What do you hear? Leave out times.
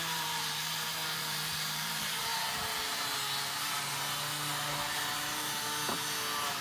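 Handheld cutoff tool with a small cutting disc running continuously as it slices across the tops of vinyl fence pickets. Its pitch sags and recovers again and again as the disc bites into the vinyl.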